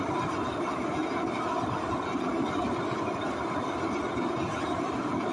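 Large propane torch burning with a steady rushing noise, heating a 60-inch steel gear so it expands for a shrink fit onto its hub.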